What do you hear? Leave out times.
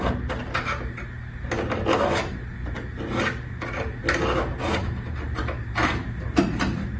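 A sharp steel scribe scratching around the edge of a hole cut in a car door's sheet-steel skin, marking its outline onto a patch of scrap sheet steel held behind it: a run of short, irregular scratches over a steady low hum.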